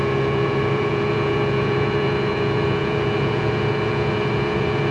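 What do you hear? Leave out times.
Speedboat engine running at steady cruising speed, heard from inside the boat's cabin.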